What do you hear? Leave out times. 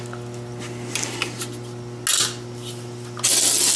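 Aerosol can of PB Blaster penetrating oil spraying onto a go-kart's steel rear axle.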